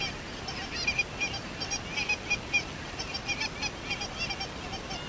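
A flock of geese calling: many short, high calls overlapping in a steady chatter.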